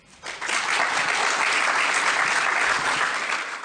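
Audience applauding, beginning about half a second in and fading away near the end.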